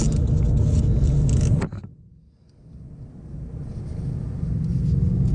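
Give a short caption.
A loud, steady low rumble, with many small irregular clicks and knocks from gloved hands and tools working on a hose clamp and fittings under a truck.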